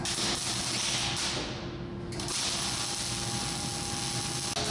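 MIG welder's arc crackling and hissing as a bead is run around the base of a square steel tube on a steel plate, in two runs with a short break about two seconds in.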